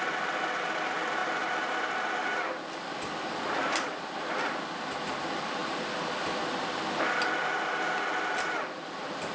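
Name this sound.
lathe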